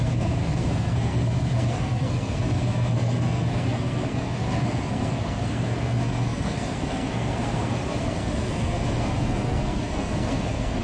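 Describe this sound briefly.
Diesel-hauled passenger train running past below at speed.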